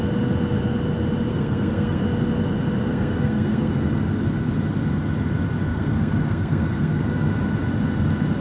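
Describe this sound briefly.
Steady roar of a jet airliner's engines and rushing air, heard inside the cabin as it descends to land, with a faint steady whine on top.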